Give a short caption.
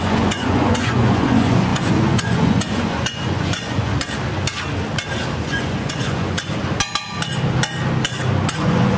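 Metal spatula rapidly chopping and scraping egg on a flat iron griddle (tawa), a fast irregular clatter of metal striking metal.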